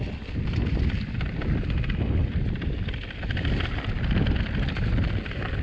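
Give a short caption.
Mountain bike being ridden on a dirt trail: wind rushing over the microphone, with the tyres rolling over dirt and rocks and the bike rattling in many quick clicks.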